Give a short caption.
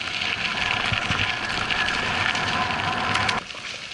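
Mountain bike rolling down a gravel road: tyres crunching and crackling over loose stones, with scattered clicks and rattles.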